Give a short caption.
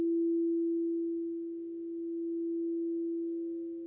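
Crystal alchemy singing bowls ringing: one steady low tone that swells and fades slowly.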